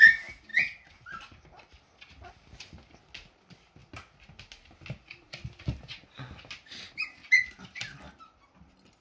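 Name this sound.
puppy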